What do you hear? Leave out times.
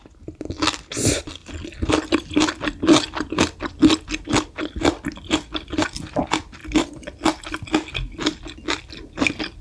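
Close-miked chewing and slurping of saucy Buldak Bokkeum Myeon (spicy fire noodles): quick wet mouth clicks and smacks.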